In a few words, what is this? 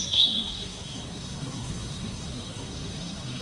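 goldfinch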